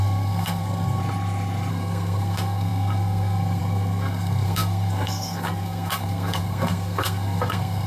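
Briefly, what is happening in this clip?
Kitchen knife cutting a potato held in the hand, with a steady hum and irregular sharp clicks as pieces are cut off.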